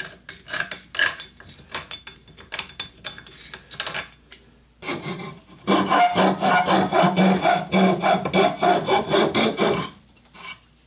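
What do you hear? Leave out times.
Scattered knocks and handling sounds.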